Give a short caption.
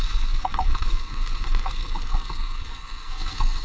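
Mountain bike descending a dirt trail at speed: a steady low rumble of wind buffeting the action camera's microphone and tyres rolling over dirt, with a few sharp knocks from the bike jolting over bumps.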